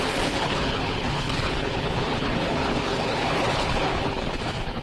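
Falcon 9's nine Merlin rocket engines during ascent: a steady, loud crackling noise of rocket exhaust heard from the ground, its highest part fading slightly near the end as the rocket climbs away.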